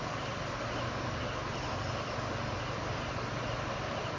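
Steady night ambience by a river: a continuous rushing sound with a low, even hum underneath.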